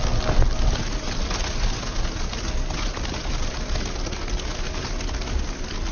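Strong gusty wind in a snowstorm buffeting the microphone: a rough, uneven low rumble over a steady hiss, loudest near the start and easing slightly after about a second.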